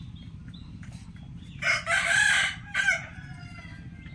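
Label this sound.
rooster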